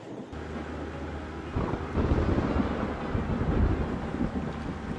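Thunder rumbling: a deep rolling rumble that swells about two seconds in and fades over the next few seconds, over a steady low hum.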